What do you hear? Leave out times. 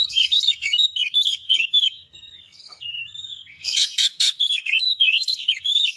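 Male oriental magpie-robin singing.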